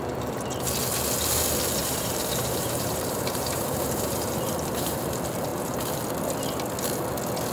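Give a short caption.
Pork belly sizzling on the aluminium plate of a disposable charcoal grill: a steady hiss with scattered small pops of fat.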